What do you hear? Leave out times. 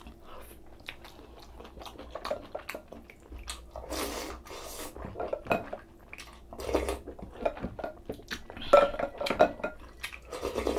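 Close-miked eating: crunchy chewing of spicy kimchi and of spoonfuls of rice soaked in ice water, in irregular bites of varying loudness.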